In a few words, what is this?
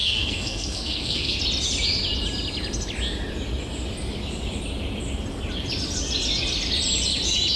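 birds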